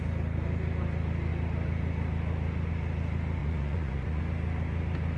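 Steady, continuous low mechanical hum with no change in pitch or level.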